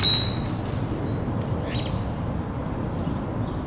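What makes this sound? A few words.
disc golf basket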